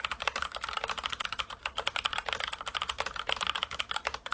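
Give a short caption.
Logitech K835 TKL mechanical keyboard with TTC Red linear switches and ABS keycaps being typed on fast and continuously, a dense run of key clacks with a few brief pauses.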